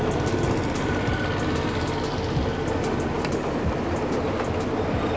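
Belt-driven sugarcane juice crusher running steadily, its geared iron rollers crushing cane stalks fed between them, with a continual hum and small clicks and knocks from the gears.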